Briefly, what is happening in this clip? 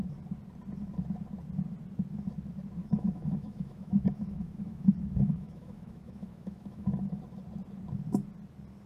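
Soft, irregular rustles and small clicks of hands working a fly-tying vise, wrapping lead wire and thread onto a bead-head hook.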